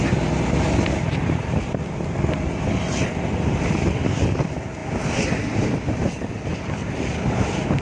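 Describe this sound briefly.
Riding a motorcycle through town traffic: a steady rumble of the engine and wind, with other vehicles passing and occasional short horn toots.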